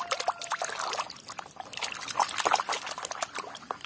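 Muddy water splashing and sloshing in a basin as a hand scrubs a small plastic toy truck in it, a rapid irregular run of splashes and trickles.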